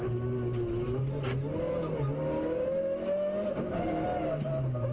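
Rally car's engine heard from inside the cabin, revs climbing steadily for about four seconds and then falling near the end. A single sharp click sounds about one and a half seconds in.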